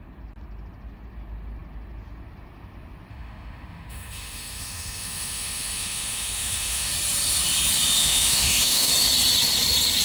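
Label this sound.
freight train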